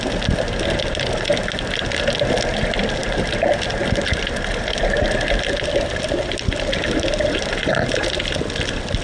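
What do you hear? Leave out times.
Underwater ambience recorded through a submerged camera over a coral reef: a steady, muffled water sound peppered with scattered crackling clicks.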